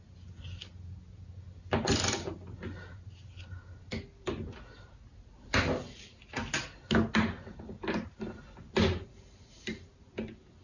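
Hand wrench on the fuel pump module's flange bolts, ratcheting and clicking in scattered short bursts as the bolts are brought to 33 inch-pounds. The clicks come irregularly and grow more frequent in the second half.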